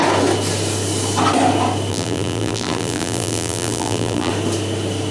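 Two sharp clunks about a second and a half apart, the first the loudest, then a few faint clicks, as kitchen things are handled and set down at a counter. A steady low hum runs underneath.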